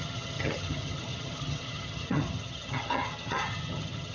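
Onions and tomatoes sizzling in oil in an aluminium pan, with a steady frying hiss. A metal ladle clinks against the pan three times, the loudest about two seconds in.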